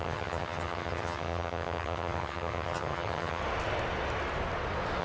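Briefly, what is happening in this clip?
Steady rumble of distant engine noise, slowly swelling and easing, with a few faint ticks.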